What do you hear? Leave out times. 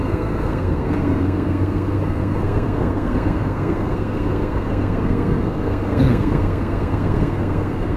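BMW R1200GS Adventure's boxer-twin engine running steadily at cruising speed, with wind and road noise.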